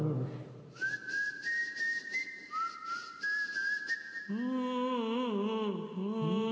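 A whistled phrase of clear stepped notes, then, about four seconds in, a man's voice takes up the tune, singing a long wavering line without words, over a tabla accompaniment.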